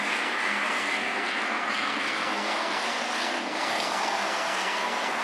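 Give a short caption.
A pack of dirt-track hobby stock race cars lapping at racing speed, several engines running together, their pitch rising and falling as they power through the turns and down the straights.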